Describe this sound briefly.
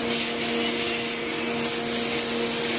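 Grinding machine running steadily.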